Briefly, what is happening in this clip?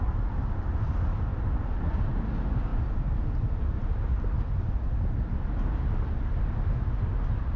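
City street traffic, with cars and a double-decker bus running along the road, heard from a moving bicycle, over a steady low rumble.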